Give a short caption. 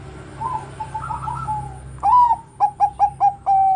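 Bangkok-type zebra dove (perkutut) singing.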